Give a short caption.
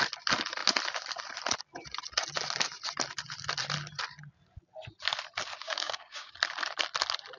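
Paper bag crinkling and rustling as it is handled, folded shut and pressed flat, in several stretches with short breaks between them.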